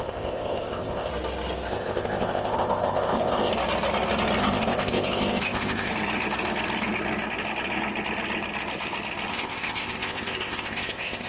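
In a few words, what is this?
electric outboard motor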